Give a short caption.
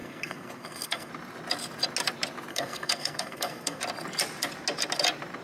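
Quick, irregular metallic clicks of a small wrench being worked back and forth on a rusted, binding brake-line fitting at a Volvo 240's front brake caliper.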